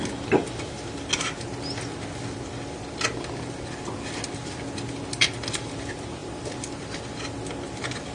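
Scattered light clicks and ticks from hands handling fiber tails and the plastic splice tray of a fiber-optic cassette, the loudest right at the start and another just under half a second in, over a low steady hum.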